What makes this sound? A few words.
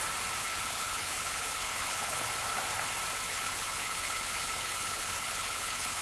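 truck engine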